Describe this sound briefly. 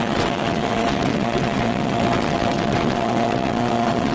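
Motorcycle engine running steadily while riding, with wind noise on the microphone; its pitch creeps up slightly.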